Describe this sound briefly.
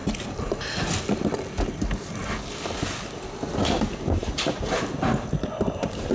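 Close-up eating sounds from two people eating rice and side dishes by hand.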